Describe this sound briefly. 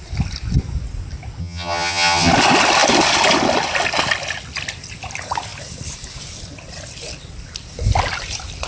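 Shallow paddy water splashing and sloshing as a person wades and works a woven bamboo plunge-basket fish trap, in irregular bursts with quieter trickling between.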